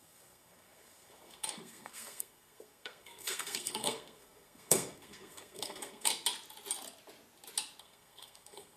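Light steel chain rattling and clinking as it is wrapped around itself and hooked back by hand, a string of irregular clicks with one sharp clink about four and a half seconds in.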